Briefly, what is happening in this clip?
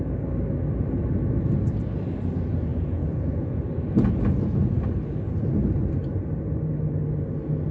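Road and engine noise of a car being driven through town, heard from inside the cabin: a steady low rumble.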